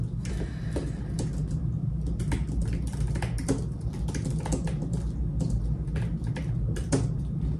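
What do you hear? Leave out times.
Typing on a computer keyboard.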